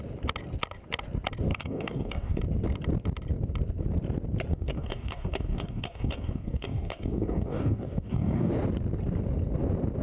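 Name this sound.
cracks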